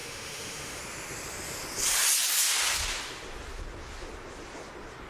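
Finned firework rocket (Leslie Spider) going off, with wind rumbling on the microphone: a loud hissing rush about two seconds in that lasts about a second, then a sharp crack near the end followed by more hissing.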